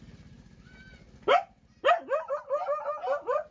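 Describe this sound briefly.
A dog barking: a quick run of barks.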